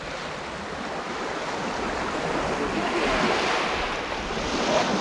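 Surf washing up the beach: a broad rush of wave noise that swells to its loudest about halfway through and then falls away.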